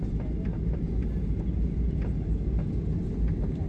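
Cabin noise inside a jet airliner taxiing: the engines and rolling undercarriage make a steady low rumble, with a few faint light clicks.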